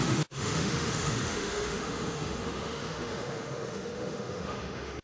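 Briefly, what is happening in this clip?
A passenger train rumbling past along the platform, the noise easing off as it moves away.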